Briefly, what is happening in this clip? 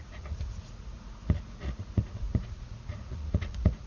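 A paper-wrapped Diamond colored pencil writing on kraft paper: faint, irregular short scratching strokes, one letter stroke after another, with soft knocks as the tip lands and lifts.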